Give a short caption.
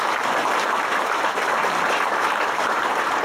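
Audience applauding.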